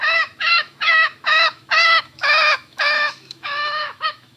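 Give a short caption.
Male junglefowl's agitated call.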